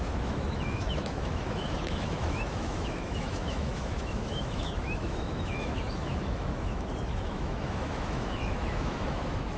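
Outdoor natural ambience: a steady, even hiss with many short, high chirps scattered through it, and a single sharp click about two seconds in.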